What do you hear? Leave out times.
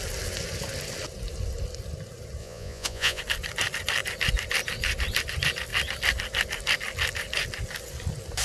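Oil and red chili powder sizzling on a hot round griddle pan, stirred with a wooden spoon.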